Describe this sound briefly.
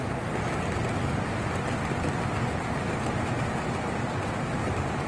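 S gauge model freight train rolling along its track: a steady rumble of many metal wheels running on the rails.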